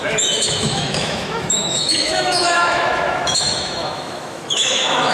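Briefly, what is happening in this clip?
Basketball being dribbled on a wooden sports-hall floor during play, with players' shouts and calls ringing in the large hall.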